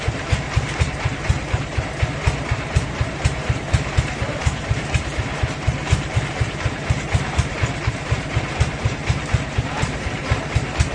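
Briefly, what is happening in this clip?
A sawmill's engine running steadily at idle.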